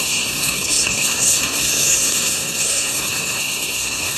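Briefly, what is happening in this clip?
Ultrasonic dental scaler and suction running, a steady high hiss of water spray and air as the tip chips heavy tartar off a tooth.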